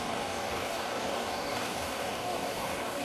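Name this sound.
metal lathe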